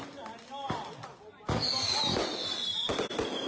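Coloured-smoke fireworks going off: scattered crackling pops, then about halfway a sudden loud rushing whoosh with a high whistle sliding slightly down as a smoke rocket goes up, and a few sharp bangs near the end.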